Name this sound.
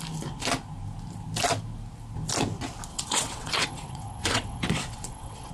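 slime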